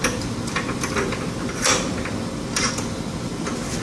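Small parts being handled by hand on a workbench: a few irregular clicks and light knocks, the sharpest a little before two seconds in.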